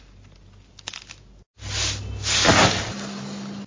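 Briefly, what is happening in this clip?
Hands crushing a cracked, crusty layer of slime: runs of crisp crackling and crinkling.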